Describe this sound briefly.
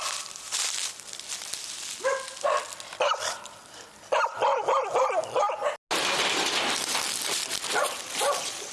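Many shelter dogs barking and yelping at once, an overlapping continuous clamour, with two brief sudden drop-outs.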